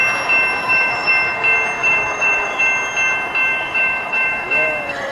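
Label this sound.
chime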